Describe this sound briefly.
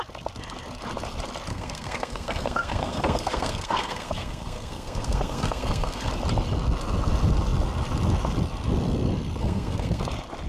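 Mountain bike riding down a dirt and rock trail: tyres rolling over dirt and stones and the bike rattling over bumps.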